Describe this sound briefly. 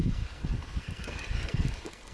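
Irregular low thumping of wind and handling noise on the microphone while a baitcasting reel is cranked to bring in a hooked bass.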